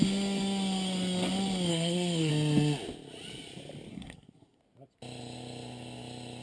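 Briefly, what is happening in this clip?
Husqvarna 365 SE 65 cc two-stroke chainsaw engine driving a Lewis chainsaw winch. It runs at high revs, drops to a low speed.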